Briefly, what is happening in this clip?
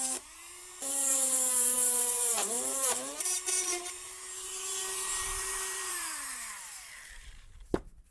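Proxxon rotary tool spinning a drill bit used as a router, cutting through soft aluminium sheet along a line of drilled holes: a motor whine with a hissing grind, its pitch sagging several times as the bit bites into the metal.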